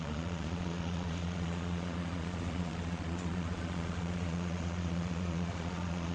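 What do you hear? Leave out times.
Bus engine running at speed with steady road and tyre noise, heard from a moving vehicle.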